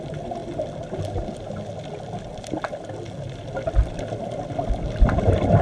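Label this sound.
air bubbles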